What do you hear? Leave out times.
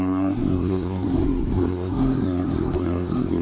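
Pit bike engine running at a steady cruising pitch while riding, heard close up.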